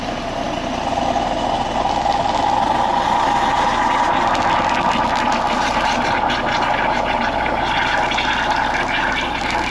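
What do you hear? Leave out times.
A stainless whistling kettle on an induction hob whistles.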